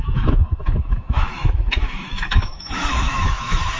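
Scattered low knocks and clicks of metal tools and parts during work on the rear suspension, then a steady hissing noise from about two and a half seconds in.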